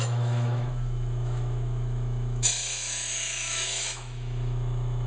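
Blade grinder motor running with a steady hum. About two and a half seconds in, a Honda lawn mower blade is pressed against the spinning grinding wheel for a test cut: a harsh grinding hiss of steel on the wheel lasting about a second and a half, then the motor runs on alone.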